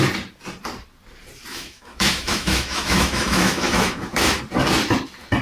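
Packing tape on a cardboard box being slit with a blade and pulled away: a run of irregular scratchy ripping and scraping noises starting about two seconds in, with one sharp loud snap about four seconds in.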